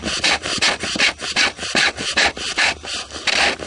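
Threaded plastic sewer cleanout plug being screwed in by hand, its threads rasping in short repeated strokes, about two to three a second.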